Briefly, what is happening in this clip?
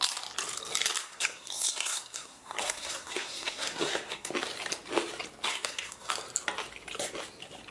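Tortilla chips dipped in salsa being bitten and chewed: a dense, uneven run of crisp crunches and wet chewing sounds.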